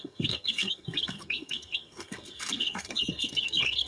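A brood of young chicks peeping continuously: many short, high cheeps overlapping, with scattered light taps.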